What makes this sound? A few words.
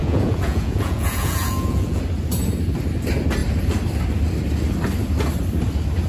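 freight train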